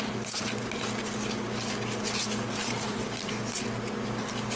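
Basketball trading cards being flipped through by hand, each card slid off the stack onto another pile with a short flick or rustle, at an uneven pace. A faint steady low hum runs underneath.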